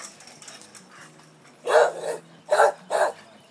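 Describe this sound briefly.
Dog barking in bursts.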